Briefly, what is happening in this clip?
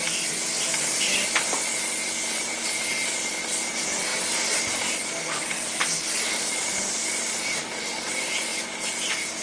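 A yoyo spinning on its string as tricks are played, giving a steady hiss with the string rubbing. A few sharp clicks come as the yoyo is caught and snapped onto the string.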